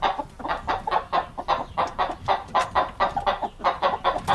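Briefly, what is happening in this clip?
Chickens clucking.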